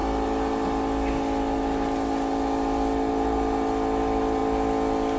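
Steady mechanical hum with several fixed pitches, even in level and without a break.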